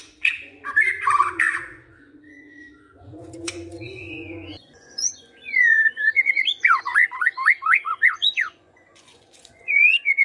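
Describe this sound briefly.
White-rumped shama (murai batu) singing loud phrases, each a quick run of falling notes.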